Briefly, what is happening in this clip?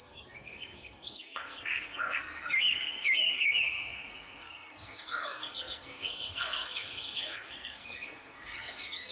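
Birds chirping and singing for most of the stretch.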